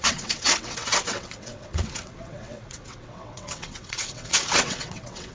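Glossy trading cards being handled and slid against one another: an irregular run of short, crisp clicks and rustles, loudest in a cluster about four seconds in.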